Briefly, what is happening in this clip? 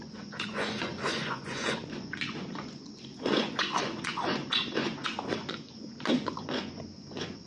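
Close-up eating sounds: chewing and biting food, with a run of small wet clicks and occasional louder bites or crunches.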